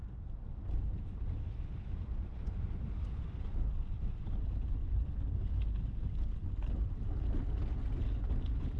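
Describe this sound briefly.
Steady low rumble and wind buffeting on the microphone of a small vehicle moving over rough, bumpy ground.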